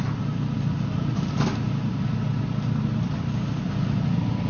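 Air fryer running while the chips cook: a steady low fan hum with a faint steady whine above it. Two light clicks come in the first two seconds.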